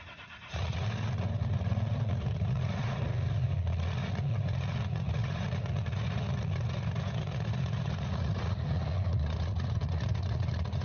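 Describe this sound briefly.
Supercharged engine of a stagecoach-bodied wheelstander dragster running loud and revving, throwing flames from its exhaust.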